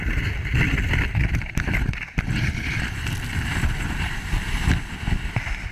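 Sled sliding fast down a snowy slope: a loud, rough scraping rumble of the sled on the snow, with wind buffeting the microphone and a few knocks. It cuts off suddenly near the end.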